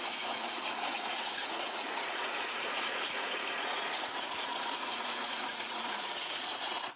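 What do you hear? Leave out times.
ORPAT mixer grinder running at full speed, with hard pieces of dried turmeric rattling in its stainless-steel jar as they are ground to powder.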